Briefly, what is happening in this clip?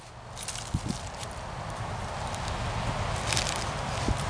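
Hand digging tool scraping and knocking into root-filled dirt around a buried glass bottle, in a quick, irregular run of scrapes and clicks.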